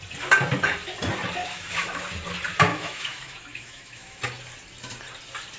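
Tap water running and splashing in a metal cooking pot as it is rinsed in a sink, with a few knocks of the pot against the sink.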